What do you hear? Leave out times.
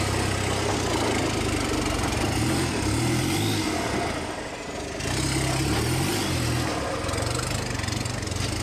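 Off-road 4x4's engine running at low revs as it crawls over a rocky trail.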